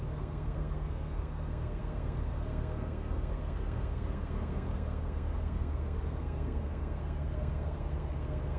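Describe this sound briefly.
Trabant 601's air-cooled two-stroke twin-cylinder engine running steadily while the car cruises, heard from inside the cabin.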